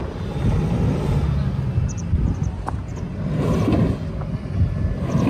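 Mahindra Thar SUV driving through deep mud in two-wheel drive: a steady engine rumble under load, with two louder surges about three and five seconds in as it pushes for grip.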